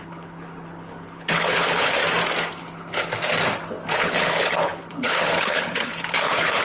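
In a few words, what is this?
plastic packaging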